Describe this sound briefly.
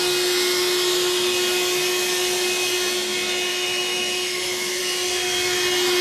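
MECO cordless handheld vacuum motor spinning up.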